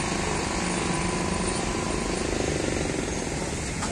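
A vehicle engine running steadily, a low, even rumble with a faint hum.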